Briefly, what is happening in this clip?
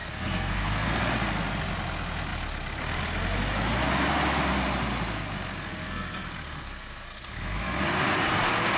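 Hyundai Galloper 4x4's engine revving up and easing off again and again as it drives over rough grassy ground, with the pitch rising and falling several times.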